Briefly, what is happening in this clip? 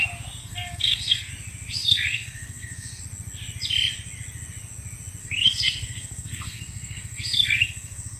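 Birds chirping.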